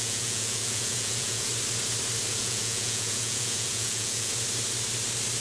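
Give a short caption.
DeVilbiss Finish Line 3 spray gun hissing steadily as it sprays primer on compressed air, over the steady hum of a spray-booth exhaust fan.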